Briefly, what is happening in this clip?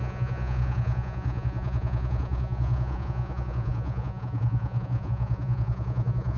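John Deere 8200 MFWD tractor's six-cylinder diesel engine running at a steady idle: a deep, even drone.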